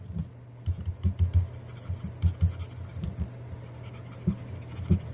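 A stylus writing on a tablet: irregular soft taps and scratches of handwriting strokes, over a steady low hum.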